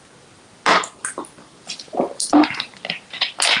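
Thin plastic water bottle crackling as it is handled after a drink: one sharp crackle about a second in, then a few smaller crackles and clicks. A man's voice starts again near the end.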